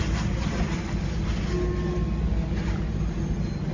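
Steady low background hum with faint handling of baseball trading cards, a few soft ticks and rustles as the cards are shifted in the hands.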